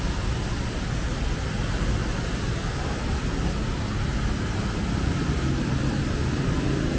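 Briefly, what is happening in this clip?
Busy street traffic on a wet road: a steady wash of engines and tyres.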